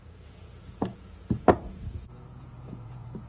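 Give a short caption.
Workshop sounds in sequence. First, quick rhythmic strokes of a hand tool working a PVC pipe spool clamped in a bench vise.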